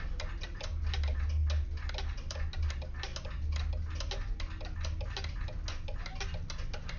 clockmaker, gosposka ulica, maribor - measuring time
working space of the clock master Jože Vidovič, old clocks